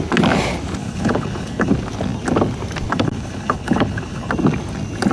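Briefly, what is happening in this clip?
Water splashing and lapping against a plastic fishing kayak's hull, with scattered knocks and clicks of gear against the hull.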